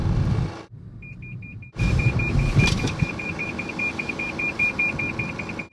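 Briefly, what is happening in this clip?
Low road and tyre rumble of a 2016 Toyota Prius, cut short several times.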